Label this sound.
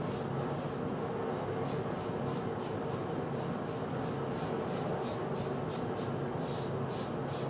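safety razor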